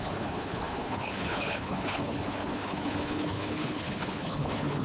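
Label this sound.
insect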